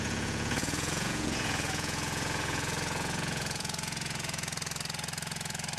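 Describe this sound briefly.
Yağmur YET-510 motor hoe (rotary tiller) engine running under load as its tines churn garden soil.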